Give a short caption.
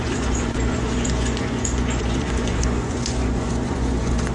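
Guinea pig chewing bok choy leaves: a run of small, quick crunching clicks as it bites and chews, over a steady low hum.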